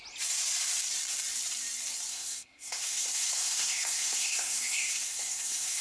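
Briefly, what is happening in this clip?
Chopped onions and a whole tomato sizzling in hot oil in a black kadhai while a steel spatula stirs them.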